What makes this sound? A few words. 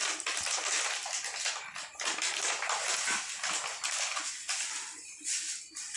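plastic wrapper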